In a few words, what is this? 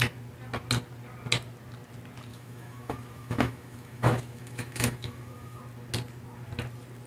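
eggshell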